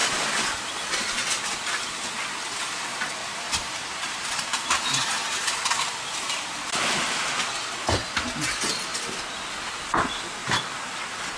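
A smoking campfire being tended by hand: scattered crackles and the rustle of dry leaves, with two sharp knocks about eight and ten seconds in.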